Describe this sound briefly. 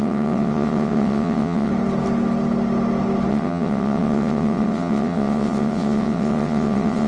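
Zero-turn riding mower's engine running at a steady speed while mowing, a constant drone with a few faint ticks now and then.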